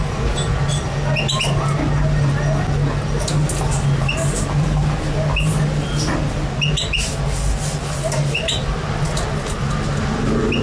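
Caged European goldfinch of the small parva race giving short, high chirping notes in little clusters, a few every second or two, over a steady low hum.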